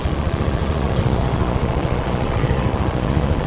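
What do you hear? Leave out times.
Steady low rumble of a vehicle ride along a road in traffic.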